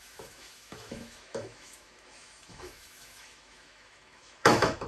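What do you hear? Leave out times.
Cooking sounds from a wok of chicken curry.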